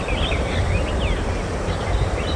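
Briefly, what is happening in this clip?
Small birds chirping, many short quick calls rising and falling in pitch, over a faint low rumble.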